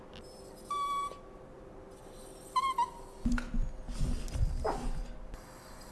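Italian greyhound crying for food: two short, high, level whines, one about half a second in and one about two and a half seconds in. A few low thumps and rustles follow in the second half.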